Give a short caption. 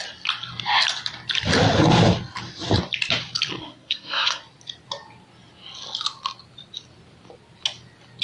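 Close-up chewing and biting of crunchy food.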